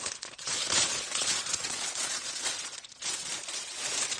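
Plastic packaging bag crinkling in the hands, a continuous irregular crackle, as a squishy toy is worked out of it.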